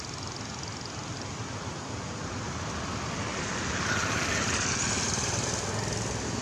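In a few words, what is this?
road traffic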